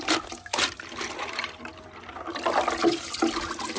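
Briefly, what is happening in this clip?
Water sloshing and splashing as a plastic colander of scallop shells is dunked and swished in a bucket, rinsing muriatic acid off the shells, with a few sharp clicks of shells knocking together.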